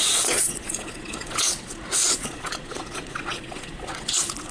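Close-miked sounds of a person eating spicy instant noodles: a slurp of noodles at the start, then a few short, soft chewing and mouth sounds and a sharp smack near the end.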